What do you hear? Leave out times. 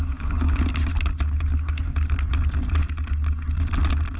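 Cube Stereo Hybrid electric mountain bike riding fast down a rough dirt trail, its frame and tyres clattering with rapid clicks and knocks over roots and stones, under a heavy steady rumble of wind buffeting the microphone.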